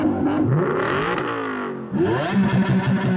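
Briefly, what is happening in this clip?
Koenigsegg Regera's twin-turbo V8 heard in short clips cut together: revving with steep rises and falls in pitch, broken off abruptly several times.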